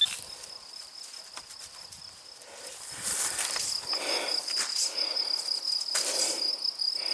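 A metal-detecting pinpointer beeps once with a steady high tone for about half a second at the start, signalling the coin in the hole. From about two and a half seconds in, crickets chirp steadily with a continuous high trill, over soft rustling and scraping as soil is handled and rubbed off the coin.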